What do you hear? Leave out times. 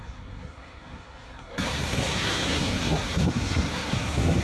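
Outdoor street noise with vehicle engines running: a steady low engine hum under general outdoor noise, with a few sharp knocks.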